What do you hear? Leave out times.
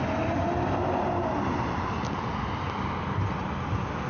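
A car driving by on the street.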